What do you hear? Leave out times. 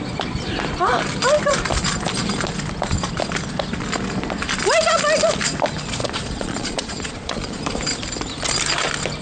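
Footsteps of a person walking quickly on hard floor and pavement, many small clicks.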